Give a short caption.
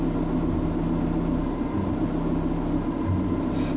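Car engine idling steadily, a low, even hum.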